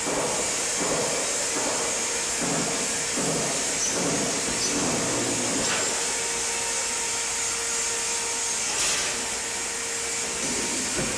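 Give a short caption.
Loud, steady machine noise from a hydraulic press brake running.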